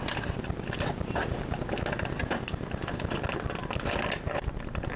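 Action-figure blister package being handled and opened: irregular crackling of plastic and cardboard with sharp snapping clicks.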